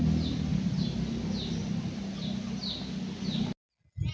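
A steady low rumble with a bird chirping over it, short falling chirps repeated about every half second. It all cuts off suddenly near the end, and a short pitched sound follows.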